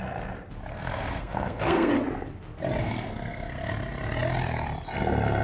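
Tiger roaring, with loud roars about one and a half seconds in and again near the end and quieter sound from the tiger between.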